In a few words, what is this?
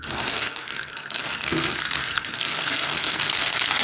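plastic packet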